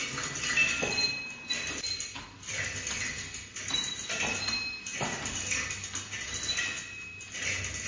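Gym exercise machine in use: a rhythmic metallic clink, each with a short high squeak, about once every second and a half with every stroke.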